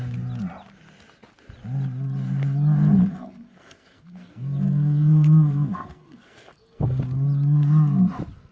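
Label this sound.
bull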